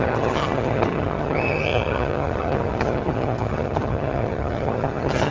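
Crowd voices and shouts in a boxing hall, with scattered dull thuds of punches and boxers' feet on the ring canvas. A brief high-pitched rising call cuts through about one and a half seconds in.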